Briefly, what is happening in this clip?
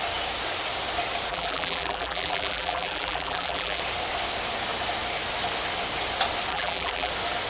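Steady rain falling, an even hiss of drops with a couple of single louder ticks.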